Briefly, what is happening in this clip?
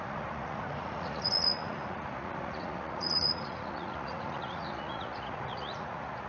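Male red-winged blackbird giving short, sharp calls, four loud ones spread apart, with fainter chirps between, over a steady background hiss.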